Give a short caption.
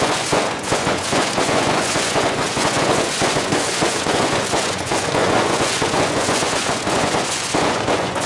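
Firecrackers going off on the street in a dense, unbroken crackle of rapid bangs, with aerial fireworks bursting overhead. The loudness stays steady throughout.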